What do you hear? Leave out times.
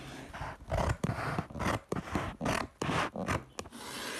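Leather being worked by hand with a scribe and a utility knife: light scratching.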